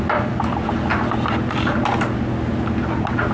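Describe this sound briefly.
Light clicks and scrapes of a new spin-on oil filter being threaded by hand onto a Kawasaki engine.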